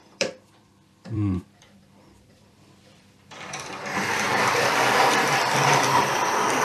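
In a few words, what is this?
model train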